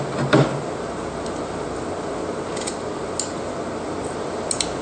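Sharp metallic clicks as a strong small ring magnet salvaged from a CD-ROM drive snaps against the steel shaft of a screwdriver. Two loud clicks come in the first second, then a few faint ticks later on.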